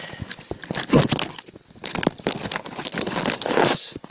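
Close rustling and crinkling handling noise, with sharp clicks a little over one second and a little over two seconds in.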